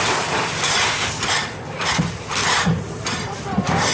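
The plastic top of a wicker-look cooler table being twisted and lifted by hand: a run of scraping rasps and light knocks of plastic on plastic.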